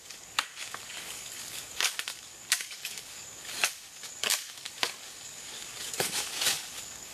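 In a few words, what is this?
wood chopping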